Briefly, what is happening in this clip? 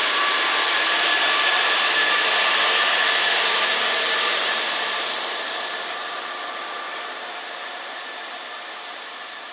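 A Freightliner Class 66 diesel-electric locomotive, with its EMD two-stroke V12 engine, passes close at the head of a container train.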